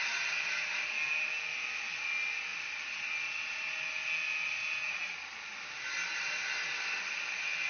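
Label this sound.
power tool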